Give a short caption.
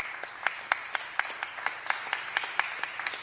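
A small audience applauding, with separate hand claps standing out.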